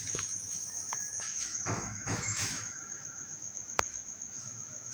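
Cricket trilling steadily at a high pitch. A single sharp click comes about four seconds in, with a few soft rustles around it.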